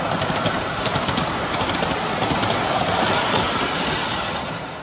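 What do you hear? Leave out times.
O gauge model freight train rolling on tinplate three-rail track, its wheels rumbling with a rapid, uneven clicking over the rail joints.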